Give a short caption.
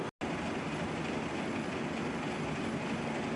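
Large lathe deep-hole boring a long Inconel 625 bar under flood coolant: a loud, steady machining noise of the cut and the spinning work, with coolant splashing and chips clattering.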